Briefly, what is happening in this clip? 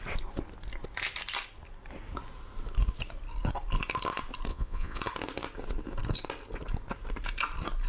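Close-up eating sounds of a crab being bitten and chewed: its shell and legs crack in many sharp, irregular crunches, with chewing in between.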